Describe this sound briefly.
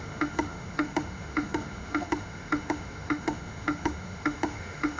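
OI Analytical 9310 on-line cyanide analyser running.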